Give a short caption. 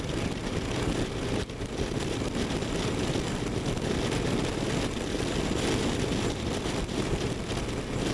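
V-twin cruiser motorcycle riding at highway speed: a steady low engine and road rumble with wind rushing over the microphone.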